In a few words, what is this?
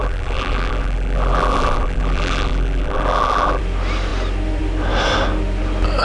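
breathing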